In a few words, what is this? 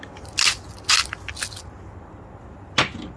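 pepper mill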